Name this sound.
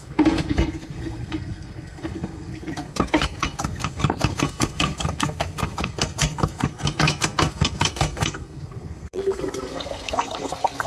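stirring spatula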